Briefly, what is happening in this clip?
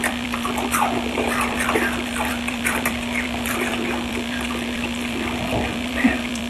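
Several people chewing Takis rolled tortilla chips, faint crackly mouth sounds over a steady low hum.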